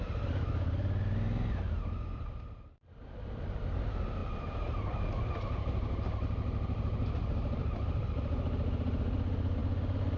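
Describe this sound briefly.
Honda Africa Twin's parallel-twin engine running at road speed while riding a dirt road, with wind and tyre rush on the mounted camera. The engine's pitch climbs slowly and drops back a few times.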